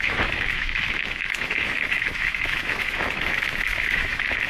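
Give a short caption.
Mountain bike rolling over a loose gravel fire road: a steady crackling hiss of the tyres on the stones.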